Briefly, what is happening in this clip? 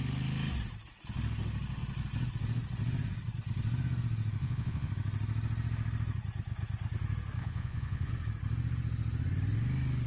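Adventure motorcycle engine running at low revs while the bike is walked through a rough culvert washout.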